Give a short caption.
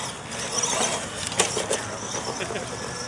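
Radio-controlled monster truck driving and jumping on turf, with its motor and tyres running and sharp knocks as it lands on wooden ramps and plastic crush-car bodies.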